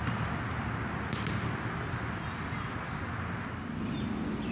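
Two sharp clicks in quick succession about one and a half seconds in, over steady outdoor background noise.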